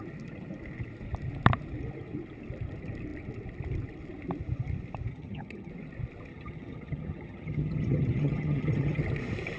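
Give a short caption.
Underwater ambience on a scuba dive.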